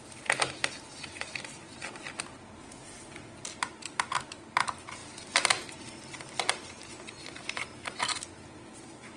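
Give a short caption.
Irregular light clicks and taps from hands handling the laptop's hard drive and its metal bracket, coming in scattered clusters.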